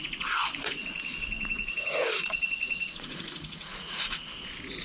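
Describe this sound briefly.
A songbird singing long, even trills that step between several pitches, with a few sharp clicks mixed in.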